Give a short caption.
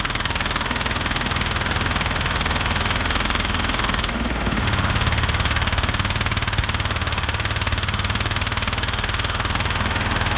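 Single-cylinder diesel engine of a Vietnamese công nông farm truck chugging hard under load as it crawls up a muddy slope with a full load of coffee sacks.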